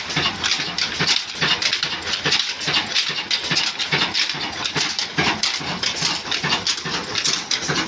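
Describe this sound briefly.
Old Ruston diesel engine running steadily, driving flat belts and spoked pulleys to a hopper-fed mill: a fast, even beat of knocks that keeps on without a break.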